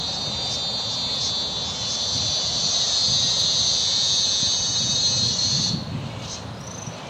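An insect buzzing steadily at a high pitch, stopping abruptly about five and a half seconds in, followed by a few short high chirps, with a low rumble underneath.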